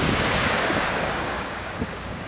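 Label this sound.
wind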